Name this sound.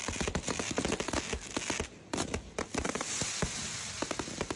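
fireworks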